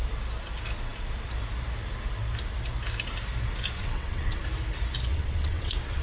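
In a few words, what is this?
hum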